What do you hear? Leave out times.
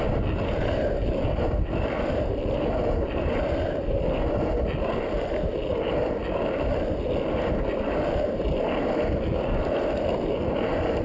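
Longboard wheels rolling steadily over asphalt, a continuous rumbling roll with no breaks.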